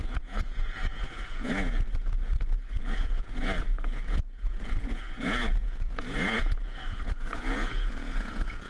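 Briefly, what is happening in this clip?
KTM 150 SX two-stroke dirt bike engine revving up and down again and again, with sharp knocks and clatter as the bike rides over concrete blocks and rocks.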